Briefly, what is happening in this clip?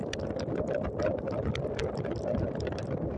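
Wind rushing over the microphone of a moving motorcycle in rain, over the motorcycle's engine running and its tyres on the wet road.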